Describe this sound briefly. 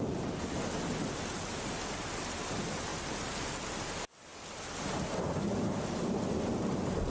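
Heavy rain falling steadily.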